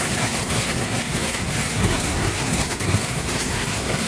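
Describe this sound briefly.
Machinery of a garbage sorting and recycling line running, including a conveyor belt carrying mixed refuse.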